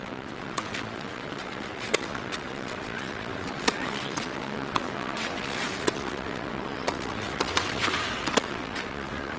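Tennis rally: a series of sharp pops of a ball struck by rackets and bouncing on the court, spaced roughly half a second to a second apart, over a steady background hum.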